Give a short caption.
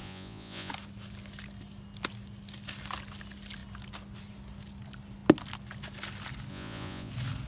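Dry, gritty cement block crumbled by hand, its fragments pattering and splashing into a basin of water, with a few sharp clicks.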